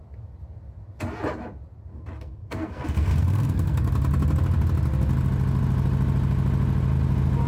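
John Deere L130 riding mower engine being started with its newly rewired push-button starter: a short crank about a second in, then the engine catches just under two and a half seconds in and settles into a steady run.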